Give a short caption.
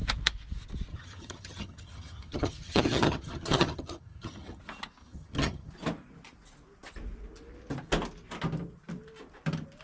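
Van doors and stowed kit being handled: an irregular run of knocks, clunks and clatter, with a few louder thuds.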